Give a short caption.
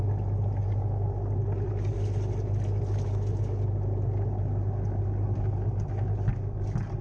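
Compost-extract bubbler running: an electric air pump's steady low hum with air bubbles churning the water in a plastic drum, as compost is tipped into the aerated water.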